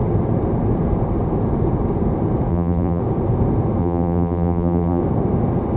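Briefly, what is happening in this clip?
Steady road noise of a car driving at a constant pace: an even rumble of tyres on the road and the engine.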